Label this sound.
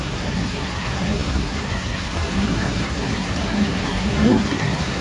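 rain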